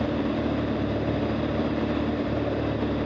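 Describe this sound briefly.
Light aircraft's piston engine and propeller droning steadily in cruise flight, heard from inside the cockpit, with a steady hum in its tone.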